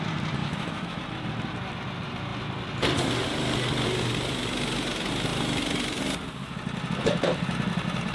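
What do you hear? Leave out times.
Woodland Mills HM130 Max sawmill's engine running steadily.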